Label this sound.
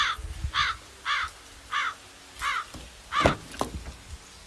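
crow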